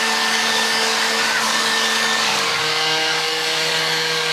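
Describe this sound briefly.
Two handheld electric leaf blowers running together at full speed, a steady whine over a rush of air.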